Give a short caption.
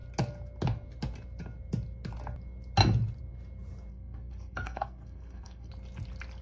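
Kitchen prep sounds: scattered light clinks and taps of utensils against a glass mixing bowl.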